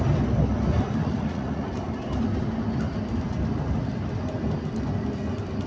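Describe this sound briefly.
Steady low rumble of a moving road vehicle heard from inside it: engine and tyre noise on the road.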